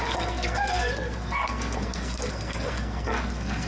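Muscovy ducks feeding at a water tray and food bowl: wet dabbling and dripping with scattered small clicks of bills. A few short, high peeps come from the ducks.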